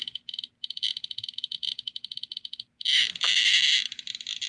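Trifield TF2 EMF meter's audio crackling in RF mode while held against a cell phone. It chatters steadily at first, grows louder and denser for about a second halfway through, then breaks into separate short pulses, following the phone's pulsed radio signals to and from the cell tower.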